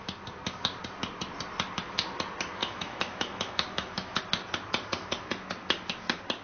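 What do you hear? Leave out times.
A small plastic paprika shaker shaken rapidly over raw steaks.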